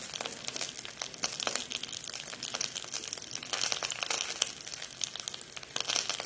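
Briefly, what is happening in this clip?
Wild boar meat sizzling on a hot stone griddle, a dense steady crackle of fine pops.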